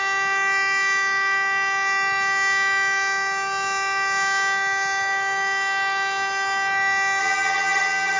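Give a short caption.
VEM DS977 electric motor siren sounding a steady, level tone at full speed, the continuous test signal of a siren test.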